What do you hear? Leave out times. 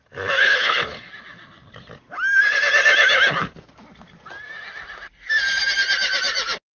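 Horse neighing: five whinnies in a row with a quavering, shaking pitch, the fourth quieter than the rest.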